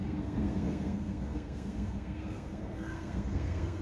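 Running noise of an MTR M-Train electric multiple unit heard from inside the passenger car: a steady rumble of wheels on rail with a low hum that strengthens near the end.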